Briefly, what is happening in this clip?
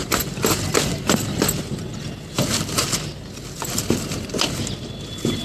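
A knife cutting through a bottle gourd's vine stem among its leaves.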